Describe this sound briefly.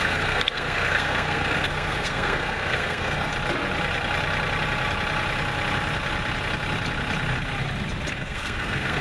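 Compact tractor's engine running steadily as the tractor drives with its front-end loader, with a few brief shifts in pitch.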